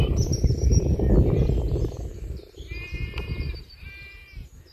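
Rural outdoor ambience in a sheep pasture: a loud low rumble, like wind on the microphone, for about the first two seconds, then two short high calls about a second apart near the end, with faint birdsong.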